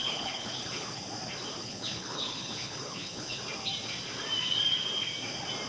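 Steady high-pitched drone of crickets or other insects, with two short whistled bird calls, one right at the start and one about four and a half seconds in.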